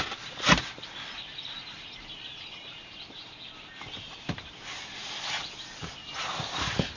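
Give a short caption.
Hands handling and pressing a molded rubber seat-back cover onto a folded rear seat.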